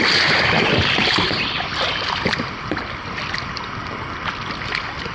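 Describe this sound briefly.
Kayak paddle blades dipping and splashing as a small inflatable dinghy is paddled along a river, the strokes coming in short runs over a steady hiss.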